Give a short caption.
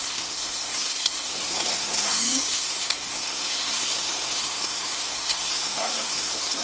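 Potato and carrot sticks sizzling steadily in oil in a nonstick frying pan.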